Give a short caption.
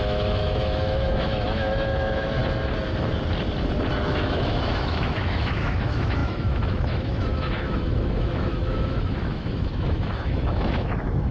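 Tomos ATX's single-cylinder two-stroke engine pulling the bike along a dirt track.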